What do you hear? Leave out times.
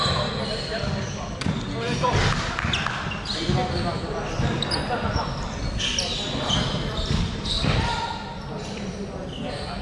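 A basketball bouncing repeatedly on a hardwood court, among players' voices, with the echo of a large sports hall.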